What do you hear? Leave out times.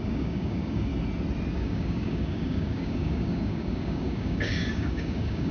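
Steady cabin noise inside a Boeing 757-200 airliner in flight.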